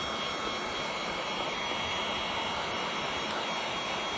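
Handheld heat gun running steadily: an even blower hiss with a thin, steady high whine, as it heats and shrinks window tint film on the windshield glass.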